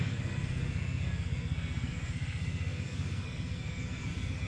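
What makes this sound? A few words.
rumble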